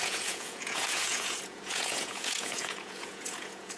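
Clear plastic bag crinkling and rustling in irregular bursts as a hand rummages through the paper flowers inside it, loudest about a second in and again around two seconds in.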